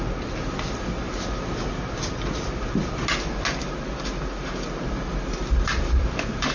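Kittens' paws and claws tapping and scrabbling on a plastic tray, a scatter of light sharp clicks over a steady hiss, most of them in the second half.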